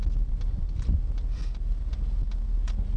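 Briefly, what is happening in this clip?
Low road rumble and wind noise from an Airstream travel trailer rolling under tow.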